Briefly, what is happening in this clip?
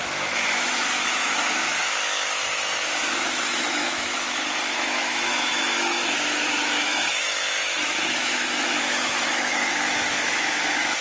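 DeWalt FlexVolt cordless reciprocating saw with a pruning blade running and cutting through a wooden branch.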